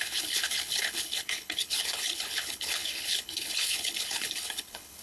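A whisk stirring dry powdered sugar and cocoa powder in a saucepan: a quick run of light clicks and scrapes against the pan, with one sharper tap about one and a half seconds in. It dies away near the end.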